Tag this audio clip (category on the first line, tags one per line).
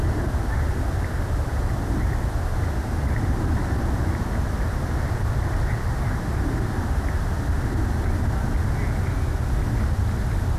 Soundscapes > Nature
soundscape
alice-holt-forest
raspberry-pi
meadow
nature
natural-soundscape
field-recording
phenological-recording